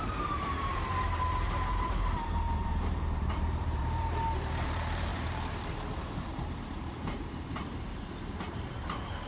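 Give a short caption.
Class 158 and Class 153 diesel multiple units pulling away under power, their engines running steadily.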